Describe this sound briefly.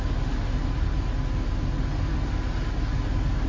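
A motor cruiser's engine running steadily underway, heard at the helm as an even low drone.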